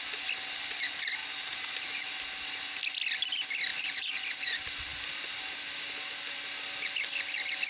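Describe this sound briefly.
Blue painter's tape being pulled off its roll in short, squeaky, tearing rips, several strips in turn.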